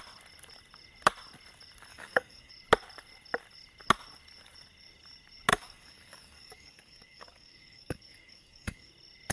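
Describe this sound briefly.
Wood being chopped and split with a blade.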